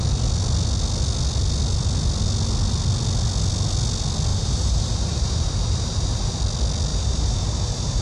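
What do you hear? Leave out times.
Steady high-pitched chorus of insects, unbroken and even, over a low steady rumble.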